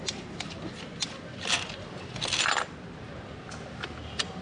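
Steel open-end spanner clinking against the high-pressure diesel line union nuts as they are undone: a few sharp metallic clicks, with a longer metallic scrape and clatter about two and a half seconds in.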